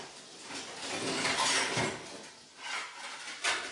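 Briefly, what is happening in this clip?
Dishes, pots and cutlery knocking and clinking in a sink as they are washed by hand.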